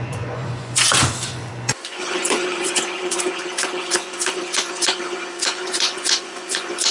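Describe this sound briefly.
Chef's knife chopping an onion on a wooden cutting board.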